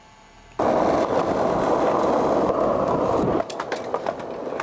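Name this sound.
skateboard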